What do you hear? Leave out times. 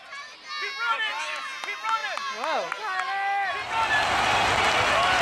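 Children and adults calling out on an open field during a flag football play.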